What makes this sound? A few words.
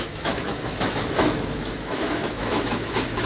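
scraping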